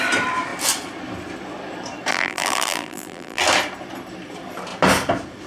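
Kitchen handling sounds: plates, a knife and food being set down and moved on a countertop, a handful of knocks and clatters with the loudest about four and a half seconds in.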